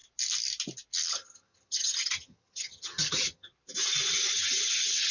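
A cheap wind-up robot toy: its key is wound in several short turns, then about four seconds in the clockwork motor is released and runs with a steady whirr.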